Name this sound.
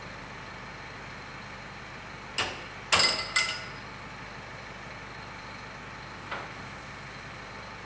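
tractor trailer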